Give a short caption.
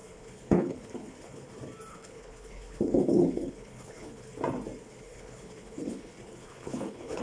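Green olives being handled in a plastic bowl and packed into a glass jar: a handful of short, dull knocks and clatters.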